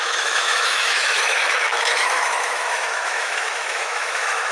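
Battery-powered Tomy Plarail HST toy train running on plastic track, its small geared motor and wheels clattering. It grows louder as it passes close, peaking a second or two in, then settles back to a steady running sound.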